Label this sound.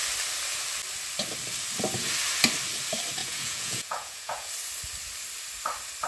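frying food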